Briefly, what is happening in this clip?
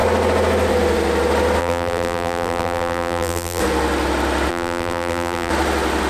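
Diesel engine of a six-wheel truck-trial truck working at low speed as the truck crawls through deep mud.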